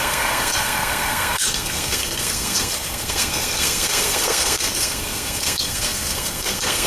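A steady hum that cuts off with a sharp click about one and a half seconds in, followed by faint scraping, rubbing and small ticks of a metal tool worked against backpack fabric, pressing softened hot glue into the stitching.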